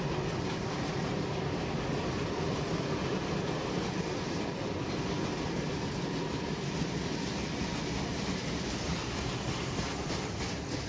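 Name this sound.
freight train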